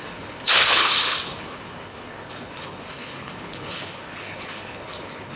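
Metal wire bird cage rattling: one short loud jangle about half a second in, then scattered light clicks as a ringneck parrot's feet grip the wires while it climbs down into the cage.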